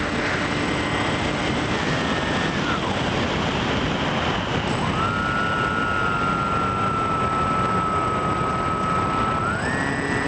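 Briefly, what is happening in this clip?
Small electric RC airplane heard from its onboard camera: a steady rush of air noise, with the electric motor's whine holding steady pitches and jumping up and down between them as the throttle is changed.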